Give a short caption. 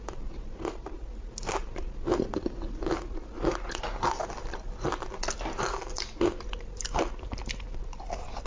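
Ice coated in dry matcha powder being bitten and chewed close to lapel microphones.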